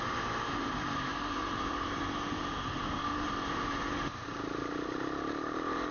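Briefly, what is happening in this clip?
Yamaha Sniper 150 motorcycle's single-cylinder four-stroke engine under way.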